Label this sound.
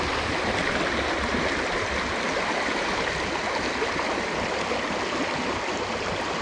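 river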